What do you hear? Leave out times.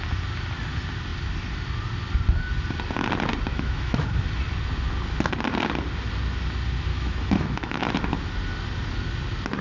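Fireworks display.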